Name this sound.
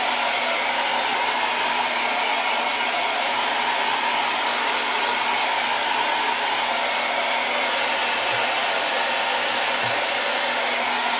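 hair dryer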